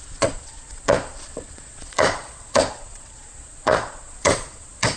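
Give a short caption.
Itak (bolo machete) chopping into bamboo.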